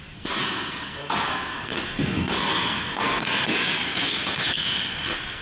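Tennis balls being struck by rackets and bouncing on an indoor hard court during a doubles rally: a quick series of sharp pops, one after another, echoing in a large hall.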